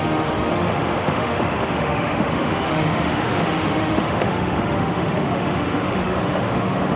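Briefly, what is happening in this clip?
Steady rush of expressway traffic, with cars passing continuously underneath and a faint hum of engines.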